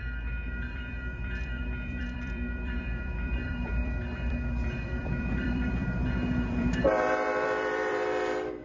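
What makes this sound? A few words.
freight train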